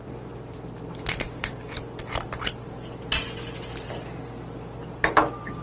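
Scattered clicks, clinks and knocks of a glass soju bottle and a small brass shot cup being handled as a fresh bottle is poured, with a short ring near the end.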